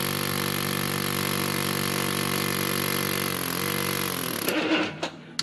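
Pneumatic air hammer running steadily against the housing of a Stanadyne DB2 diesel injection pump, meant to shake apart the pump's stuck plungers. Its pitch sags about three and a half seconds in and it stops near five seconds, followed by a few light clicks.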